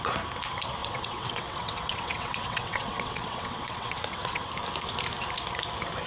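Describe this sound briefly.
A cat licking a paste treat from a squeeze tube: faint, quick, irregular wet clicks of the tongue and mouth.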